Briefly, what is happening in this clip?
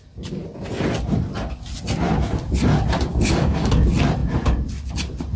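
Rear of a ZAZ Zaporozhets car body rocking under a person's weight as he climbs onto it.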